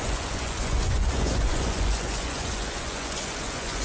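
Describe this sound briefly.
Steady rain falling.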